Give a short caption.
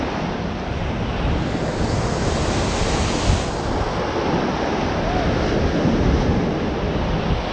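Small ocean waves breaking and washing up the sand, a steady hiss of surf, with wind buffeting the microphone.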